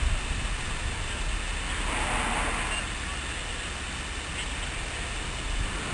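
Diesel shunting locomotive running, a steady low rumble as it hauls a coach slowly along, with a brief rush of noise about two seconds in.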